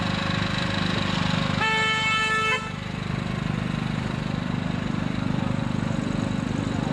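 A horn sounds one steady, single-pitched blast of about a second, cut off sharply, over an engine running steadily.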